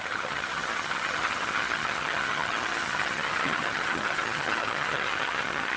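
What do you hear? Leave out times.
Steady splashing and trickling of shallow lake water around a floating fish cradle holding a large sturgeon, as the cradle is worked in the water.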